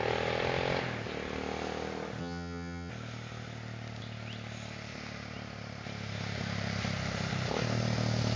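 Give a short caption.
Yamaha TTR250 single-cylinder four-stroke engine with a Pro Circuit slip-on exhaust, ridden toward the listener, its revs rising and dropping.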